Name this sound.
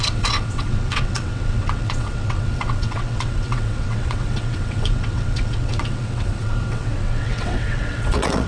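ratchet wrench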